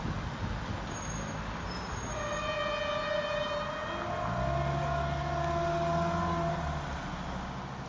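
Horn of the MR 4055 / MRD 4255 diesel multiple unit sounding as it approaches: two held notes, one straight after the other, starting about two seconds in and lasting about four and a half seconds together. Under them the train's diesel engine drones, growing louder about halfway through as it nears.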